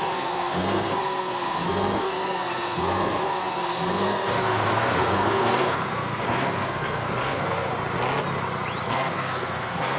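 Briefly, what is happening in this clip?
Heavy truck diesel engines running through open, loud exhausts.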